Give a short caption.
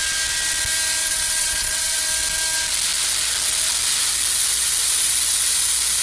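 Steady rushing hiss of water churning out at the base of a large concrete dam into the river below.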